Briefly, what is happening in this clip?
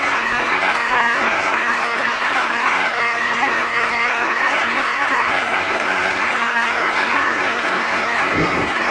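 An audience applauding, a long steady round of applause after a line in a speech.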